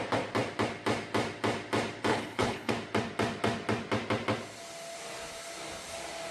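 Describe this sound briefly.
Paintless dent repair tapping.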